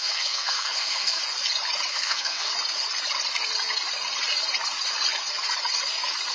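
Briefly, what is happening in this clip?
Small garden pond waterfall splashing steadily over rocks into a shallow pool.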